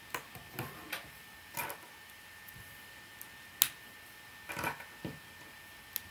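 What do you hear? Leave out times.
K'nex plastic rods, connectors and wheels clicking as they are handled and snapped together, about ten faint, sharp clicks at irregular intervals.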